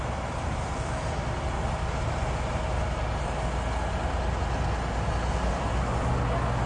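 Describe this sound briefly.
Heavy diesel engines of hydraulic excavators running steadily under load as they dig and load sand, with a constant low engine hum.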